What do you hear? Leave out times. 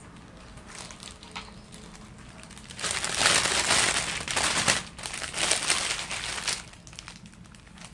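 Clear plastic packaging bag crinkling and rustling as it is handled, in two long stretches.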